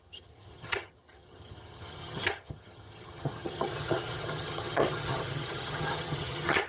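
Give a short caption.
Kitchen knife cutting carrots on a wooden cutting board.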